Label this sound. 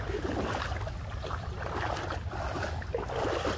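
wading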